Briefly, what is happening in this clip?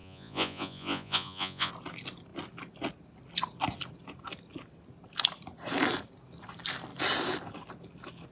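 A person slurping cold noodles out of broth and chewing with crunchy, wet mouth sounds. Several loud slurps come a few times, with quieter chewing clicks between them.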